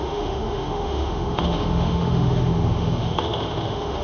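Two faint, sharp computer-mouse clicks, a little under two seconds apart, over a steady low electrical hum.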